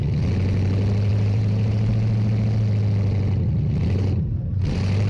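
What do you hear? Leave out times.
Derby-car V8 running very loud through short open exhaust pipes sticking up through the hood, heard right beside them; engine speed steps up and down several times.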